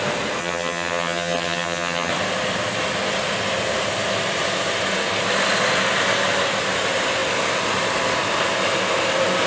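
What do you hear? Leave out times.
Combine harvester and a Claas Xerion four-wheel-drive tractor pulling a grain cart, their engines and machinery running together in steady loud noise.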